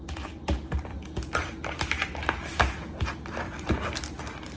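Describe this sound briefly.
Chef's knife slicing an onion into long strips on a paper plate: irregular runs of light taps and cuts, over a low steady hum.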